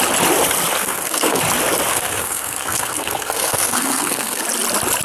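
Water splashing and sloshing as a man lying on a board paddles with both arms, his hands stroking through the water in irregular splashes.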